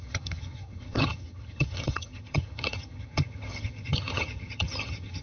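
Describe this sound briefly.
Digging into the ground at a deep metal-detector signal: a dozen or so separate sharp strikes of a digging tool into soil.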